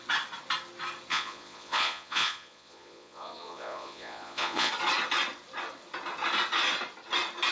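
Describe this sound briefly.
Catfish fillets sizzling in hot seasoned oil in a cast-iron skillet, with repeated sharp clinks and clatter of dishes and utensils as a plate is got ready.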